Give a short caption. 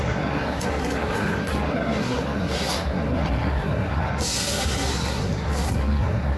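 Steady low rumble of heavy road traffic.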